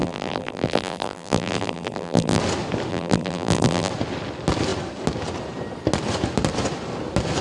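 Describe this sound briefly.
Aerial fireworks bursting in quick succession.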